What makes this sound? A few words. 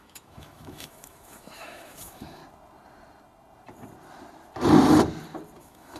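tool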